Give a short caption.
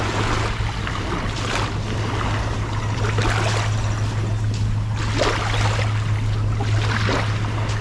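Small waves washing and fizzing on a sandy beach, with irregular swells of hiss, over a steady low hum.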